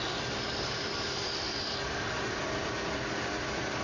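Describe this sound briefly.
Bridgeport vertical milling machine running, its spindle motor fed from a variable frequency drive.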